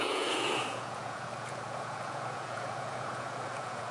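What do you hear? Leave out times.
A person breathing close to the microphone: a short breath in.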